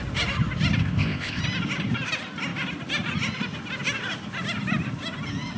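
A flock of black skimmers calling: many short call notes overlapping one another, repeated throughout, over a low background rumble.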